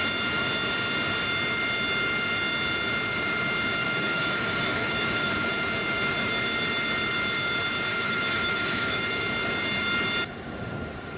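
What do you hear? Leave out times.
AV-8B Harrier jet's engine running at idle on the ground: a steady whine of several high tones over a rushing noise.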